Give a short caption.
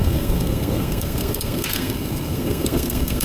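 Log fire crackling.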